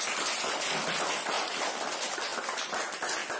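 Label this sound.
applause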